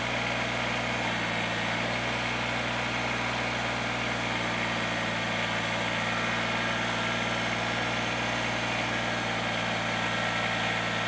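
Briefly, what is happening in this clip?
Compact tractor's engine running steadily at constant speed while its front loader holds a heavy load aloft.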